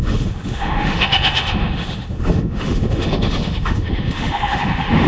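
Flock of sheep and goats bleating, with two prominent wavering bleats, one about half a second in and one near the end, over a steady low rumble.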